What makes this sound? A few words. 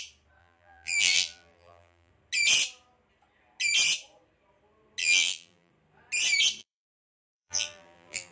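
lovebird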